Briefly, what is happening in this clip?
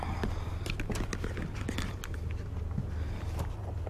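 Clicks, knocks and scuffling of a freshly caught bass being landed and handled in an aluminium jon boat.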